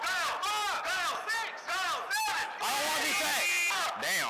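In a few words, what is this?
shouting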